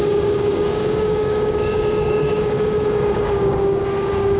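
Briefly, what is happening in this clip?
Electric motors and propellers of a drone whining in flight, recorded by the onboard camera.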